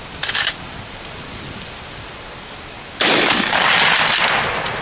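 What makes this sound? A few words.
rifle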